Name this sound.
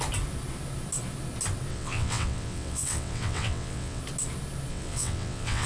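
computer keyboard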